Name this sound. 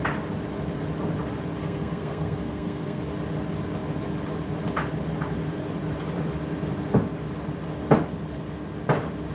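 tumble dryer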